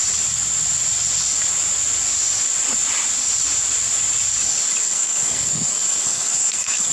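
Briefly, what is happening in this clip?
A steady, high-pitched insect chorus runs on throughout.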